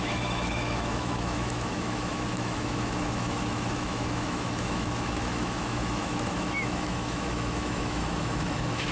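Steady mechanical hum and hiss with a constant low drone, like a fan running, with a few faint clicks.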